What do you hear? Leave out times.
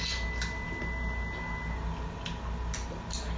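Sparse wet clicks and smacks of people biting into and chewing plum chow, green plums in a peppery sauce. A faint steady hum runs underneath.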